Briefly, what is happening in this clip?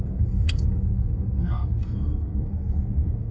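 Steady low rumble of a car driving on the road, heard from inside the cabin.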